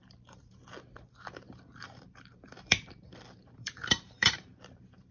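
Close-up mouth sounds of someone chewing food, with wet crunching and small crackles, and three sharper clicks a little past halfway.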